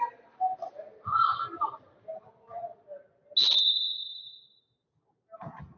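A single short, shrill blast of a referee's whistle about three and a half seconds in, ringing in the gym as it fades. Players are set in formation, so it is the whistle that authorizes the serve.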